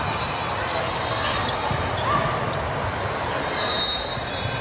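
A ball bouncing on an indoor court over a steady background of crowd noise, with scattered sharp knocks and a short high-pitched squeak about four seconds in.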